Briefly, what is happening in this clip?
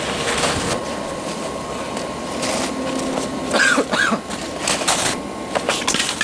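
Rustling and crunching of people moving through snow.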